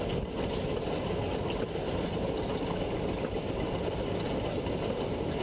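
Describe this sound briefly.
Steady, loud rumble of narrow-gauge K-36 steam locomotive 487 running along the track, picked up at its front headlight, with wind rushing on the microphone and no separate exhaust beats standing out.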